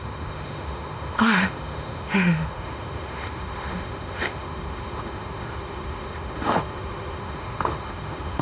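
Steady high-pitched chirring of insects, growing stronger about three seconds in. Two short vocal sounds come about one and a half and two and a half seconds in, and a few faint clicks follow, the sharpest near the end.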